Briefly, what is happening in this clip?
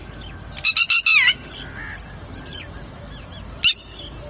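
Red-wattled lapwing calling.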